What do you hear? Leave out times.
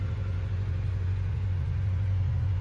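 Kawasaki Ninja ZX-4R SE's 399 cc inline-four engine idling steadily.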